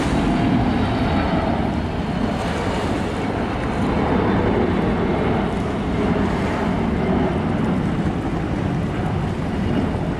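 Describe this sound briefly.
Wind rushing and buffeting on the microphone.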